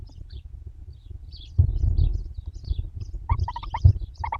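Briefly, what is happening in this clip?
Barn owls in the nest.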